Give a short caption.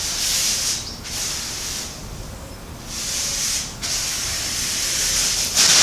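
Paintbrush rubbing across a large canvas in separate strokes, a hissing scrape with each.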